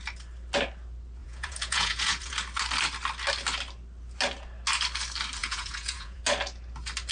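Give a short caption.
Ice cubes being popped out of a plastic ice cube tray and dropped into a blender jar: a run of irregular clicks, cracks and clinks.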